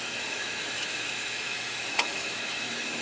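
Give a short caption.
Steady hiss of shop compressed air being fed into an engine cylinder through a spark plug port adapter, holding the valve closed.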